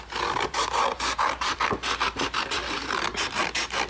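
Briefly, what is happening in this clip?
Scissors cutting through construction paper.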